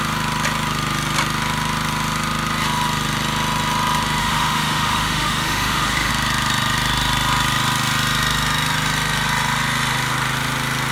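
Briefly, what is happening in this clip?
Kubota TR90 walk-behind tiller's 6.8-horsepower engine running steadily as the tiller rolls along on its wheels.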